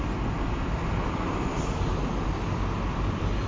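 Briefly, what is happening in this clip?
Road traffic on a city avenue: cars driving past close by.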